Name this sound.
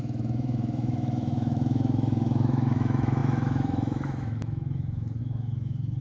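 engine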